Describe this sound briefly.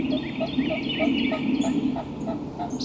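Eastern wild turkeys calling, with gobbling.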